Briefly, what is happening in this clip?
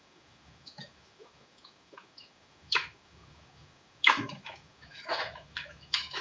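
Boiled crawfish shells cracking and snapping as they are pulled apart by hand: irregular sharp clicks and crackles.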